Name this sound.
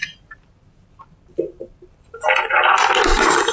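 paper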